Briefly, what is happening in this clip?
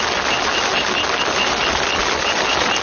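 Steady rain falling in a forest, with an insect chirping in a fast, even rhythm throughout.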